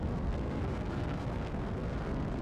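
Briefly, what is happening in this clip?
Strong wind blowing over the microphone: a loud, steady, rumbling rush of noise.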